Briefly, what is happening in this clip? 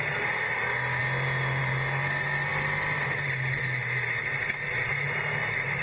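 Dirt-track Sportsman modified's V8 engine heard from inside the cockpit at racing speed, loud and steady.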